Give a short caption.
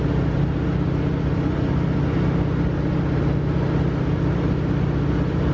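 De Havilland Beaver floatplane's engine running steadily in cruise, heard inside the cabin as a loud, constant drone.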